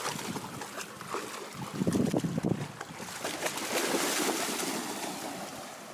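Two golden retrievers running and splashing through shallow river water close to the microphone. The splashing is loudest about two seconds in, a rush of spray follows around four seconds, and it dies down near the end.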